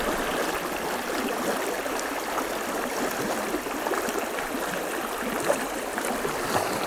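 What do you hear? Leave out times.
A clear, shallow mountain river rushing steadily over a rocky riffle, with a couple of brief knocks.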